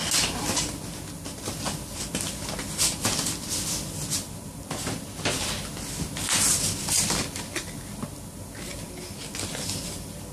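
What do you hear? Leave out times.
Handling of a CD album's cardboard slipcase and paper inserts: sliding, rustling and light knocks as the pieces are pulled out and laid down.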